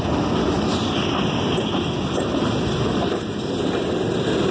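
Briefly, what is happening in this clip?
Freight train backing past with its covered hopper cars leading: wheels rolling on the rails, getting louder as the cars come close.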